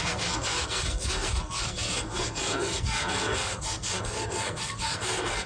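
A cloth rubbing quickly back and forth over the rusty steel end of an exhaust tailpipe coated in foaming rust cleaner, at about four or five strokes a second.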